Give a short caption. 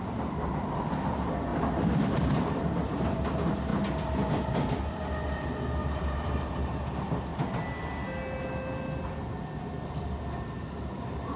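Cabin noise of a Kawasaki–Kinki Sharyo C151 metro train running along the track: a steady rumble of wheels on rail with faint whining tones. It grows louder.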